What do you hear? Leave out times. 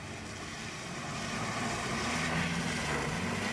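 BMW E46 320d's four-cylinder turbodiesel revving up and down repeatedly as the car slides through drifts, over a steady rushing noise.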